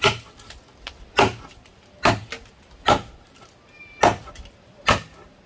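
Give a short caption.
Steady chopping.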